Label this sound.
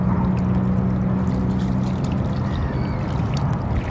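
engine drone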